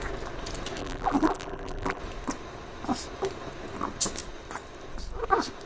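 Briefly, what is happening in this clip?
A chihuahua gnawing and crunching on a calf neck bone, with irregular clicks and crunches of teeth on bone.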